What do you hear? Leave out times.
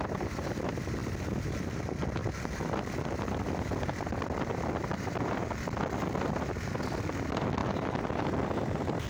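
Steady engine and road noise of a moving vehicle, with wind buffeting the microphone.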